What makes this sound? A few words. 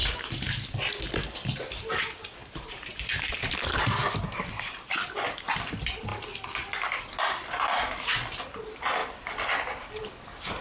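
puppy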